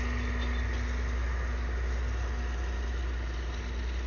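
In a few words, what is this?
diesel train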